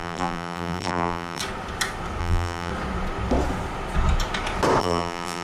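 Hands handling a steel wire hanging cable and its one-way gripper clip: scattered small clicks and rubbing, with two louder knocks, one about half a second in and one near the end.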